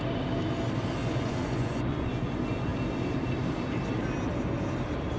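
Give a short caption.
A vehicle on the move: a steady low rumble of engine and road noise with no change in pace.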